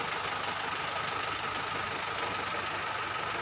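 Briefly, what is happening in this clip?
Engine of a locally built machine van running steadily at idle.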